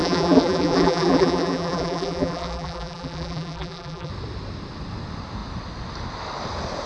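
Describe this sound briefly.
Ocean surf breaking and washing up a sandy beach.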